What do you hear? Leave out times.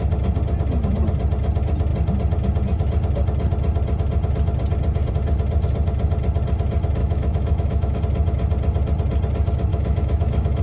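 Isuzu Erga KL-LV280L1 city bus's diesel engine idling steadily, its pitch and level unchanging.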